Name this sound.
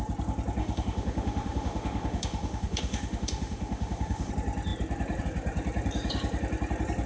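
motorcycle engine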